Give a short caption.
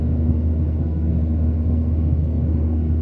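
Steady low drone of jet engines and airflow inside a jet airliner's cabin at a seat over the wing.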